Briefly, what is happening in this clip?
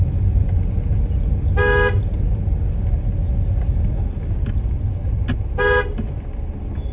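Steady low rumble of a car driving slowly, heard from inside the cabin.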